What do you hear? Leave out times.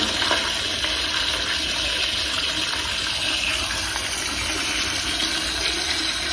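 Commercial toilet flushing with a flush valve.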